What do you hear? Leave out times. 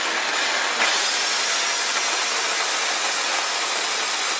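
Electric chainsaw running steadily and cutting into a poplar log.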